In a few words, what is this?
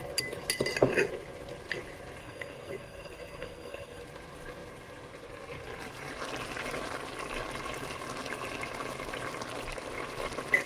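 spoon, simmering pot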